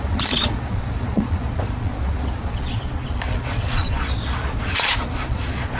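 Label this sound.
camera shutter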